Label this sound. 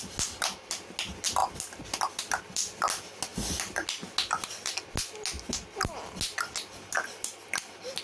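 clicks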